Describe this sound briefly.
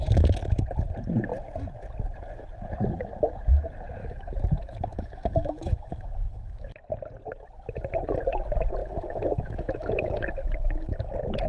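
River water heard underwater through a submerged camera: a steady rushing of the current, with scattered clicks and knocks as hands shift and handle rocks on the riverbed.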